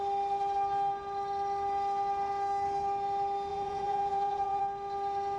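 CNC wood router's spindle running at speed while its bit mills a pocket into a wooden board: a steady, high-pitched whine over the hiss of cutting.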